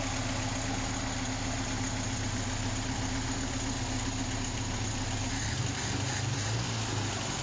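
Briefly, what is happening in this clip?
Moskvich 2140's M412 1.5-litre four-cylinder petrol engine idling steadily.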